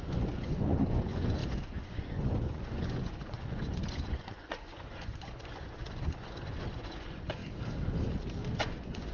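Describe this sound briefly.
Mountain bike rolling over a dirt trail: a steady low rumble of tyres and wind buffeting the microphone, with scattered sharp clicks and rattles from the bike.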